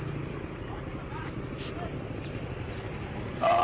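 Street traffic with a steady low engine rumble and faint voices in the background; a person speaks loudly close by near the end.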